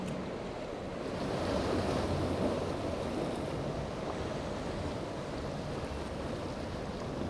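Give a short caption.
Rough inlet surf churning and breaking, with wind buffeting the microphone.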